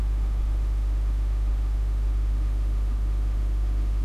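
Steady low electrical hum with a faint higher buzz above it, unchanging, with no speech over it.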